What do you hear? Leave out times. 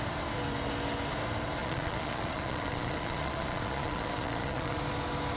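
Heavy tow truck's engine running steadily with a deep, even drone, powering the winch that is pulling a pickup out of the water on its cable.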